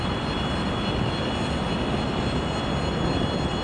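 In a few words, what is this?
diesel locomotive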